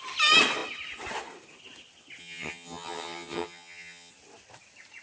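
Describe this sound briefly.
Small wood fire crackling in a portable steel fire pit, with irregular knocks and clatter as sticks and a wire grill grate are handled on it; a handful of louder knocks stand out. Birds chirp faintly in the background.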